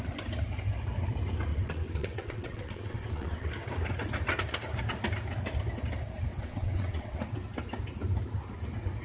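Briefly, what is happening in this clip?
Steady low rumble with light clatter in the cab of a small steam locomotive, the Oakland Acorn, during a cab ride, heard through a phone microphone whose sound is dominated by low rumble.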